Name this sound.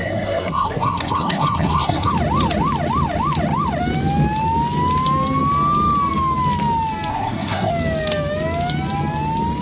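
siren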